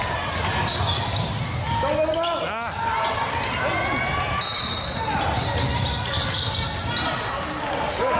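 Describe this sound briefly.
A basketball bouncing on a hardwood gym floor during play, with indistinct voices of players and spectators throughout, echoing in a large gym.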